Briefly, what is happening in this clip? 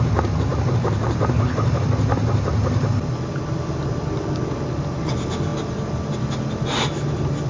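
Boxer dog in labor panting rapidly and steadily through contractions.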